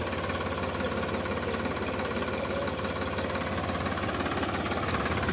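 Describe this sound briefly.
Sonalika DI 745 tractor's diesel engine running steadily at low speed while the tractor creeps along.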